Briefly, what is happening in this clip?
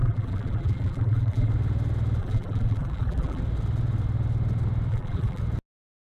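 Vehicle engine running steadily at a constant pace with a strong low drone, mixed with the rush of wind and road noise of an onboard camera.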